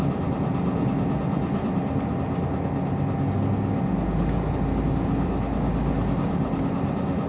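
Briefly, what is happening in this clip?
Cabin sound of a KiHa 54 diesel railcar under way: a steady drone from its diesel engine over the rumble of wheels on the rails.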